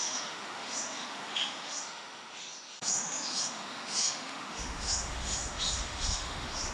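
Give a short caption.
Small birds chirping and singing over steady background hiss, a dense run of short, high chirps.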